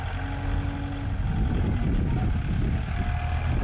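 Engine of a sugarcane grab loader running steadily as it works its arm, with a couple of short faint whines.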